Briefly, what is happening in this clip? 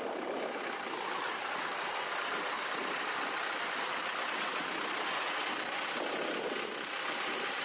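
Diesel engines of a 60-horsepower Kubota M6040SU farm tractor and a six-wheel dump truck running as they work soil.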